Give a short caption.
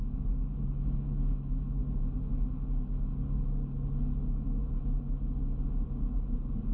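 Car driving along at a steady speed: engine hum and low road rumble.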